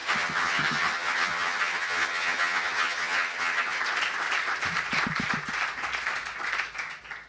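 Audience applauding, with a few voices under the clapping; the applause fades near the end and the recording cuts off.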